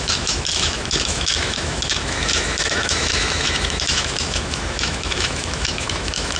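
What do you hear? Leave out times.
Small screwdriver driving the retaining screw into the base of a Master Lock M530 padlock: a run of light, irregular metal clicks and ticks as the screw is turned.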